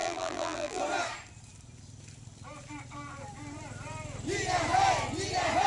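Marching protest crowd shouting slogans together, call and response: a loud group shout in the first second and a half, a quieter voice calling in between, and a second loud group shout near the end.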